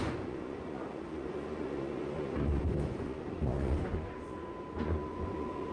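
R142A subway train standing at a station platform, its equipment humming steadily. A sharp clack comes right at the start, two loud bangs come in the middle and a lighter one follows. A steady high tone sets in about four seconds in.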